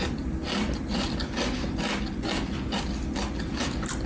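A crisp air-fried tater tot being chewed: steady crunching, about two crunches a second.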